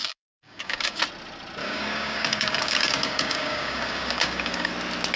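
Hollow plastic toy duck crackling and cracking as a slowly rolling car tyre crushes it, a run of sharp clicks and snaps over a steady rolling noise, with the loudest cracks about four and a half seconds in and just before the end.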